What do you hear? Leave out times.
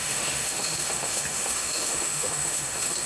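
Small metal lathe running steadily, its motor and gear train whirring with a constant high whine and fine rapid ticking, while taking a very light finishing cut on a brass flywheel.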